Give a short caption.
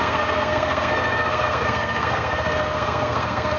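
Single-cylinder diesel engine of a two-wheel power tiller running steadily under load while it tills. It makes a rapid, even clatter with a steady high whine over it.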